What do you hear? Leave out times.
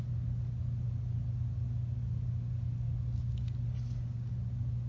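A steady low hum throughout.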